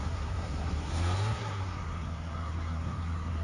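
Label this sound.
truck engine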